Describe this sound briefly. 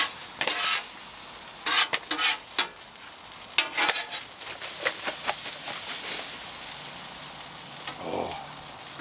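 Food sizzling on a flat-top griddle while metal spatulas scrape and turn it, in a series of short scraping strokes.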